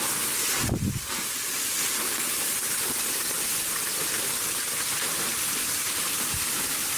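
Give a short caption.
Steady rushing of a small woodland creek and waterfall, an even hiss of flowing water.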